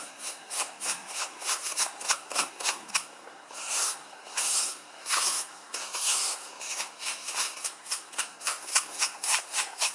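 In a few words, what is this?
fur rubbing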